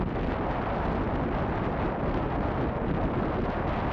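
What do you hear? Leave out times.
Heavy wind noise buffeting the microphone, loud and steady with no let-up.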